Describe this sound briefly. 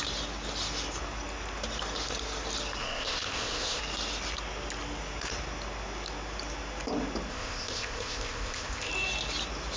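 Eating by hand from stainless-steel plates: fingers mixing rice, chewing, and scattered small clicks of metal.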